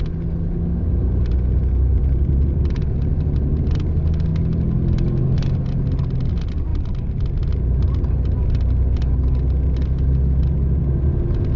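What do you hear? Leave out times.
Mitsubishi Fuso Aero Ace coach on the move, heard from inside the passenger cabin: a low diesel engine drone whose pitch rises and falls several times as the bus accelerates and eases off, over steady tyre and road noise with scattered light clicks.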